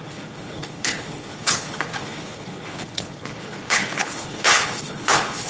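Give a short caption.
Sharp plastic clicks and knocks, about ten scattered irregularly, as the RAM compartment cover on the underside of a Toshiba Satellite L40-A laptop is pressed shut and handled.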